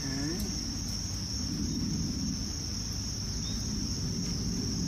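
A steady, high-pitched chorus of insects, faint, with a few light ticks over it.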